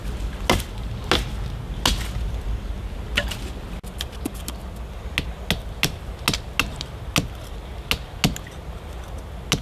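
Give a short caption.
A small hatchet chopping a point onto a green wooden stick braced against a tree trunk.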